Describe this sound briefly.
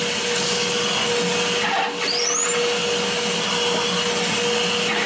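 Drill press running with a steady motor hum as the bit is peck-drilled down through a thumb slug set in a bowling ball.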